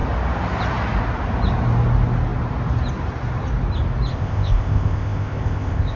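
Small bird chirping repeatedly, short high chirps coming every half second or so over a steady low hum.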